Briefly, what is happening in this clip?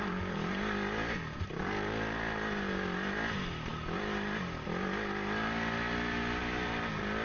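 Dirt bike engine running under changing throttle, its pitch rising and falling again and again as the rider rolls on and off and shifts.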